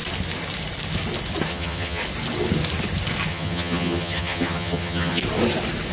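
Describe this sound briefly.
Sauce simmering in a copper pan over wood embers: a steady sizzling hiss with scattered sharp pops and crackles.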